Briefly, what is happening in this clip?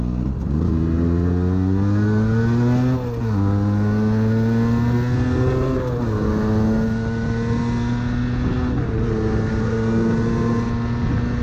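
Aprilia 50cc motorcycle engine under way. Its pitch holds fairly steady.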